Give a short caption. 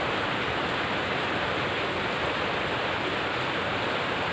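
Heavy rain falling steadily on a water-covered concrete driveway and garden plants, an even, unbroken hiss of splashing drops.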